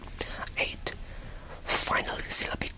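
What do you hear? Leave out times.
A person whispering English speech with no voiced pitch.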